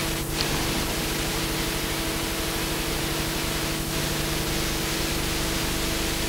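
Steady hiss with a constant low hum underneath, the background noise of an old film soundtrack, with no distinct events.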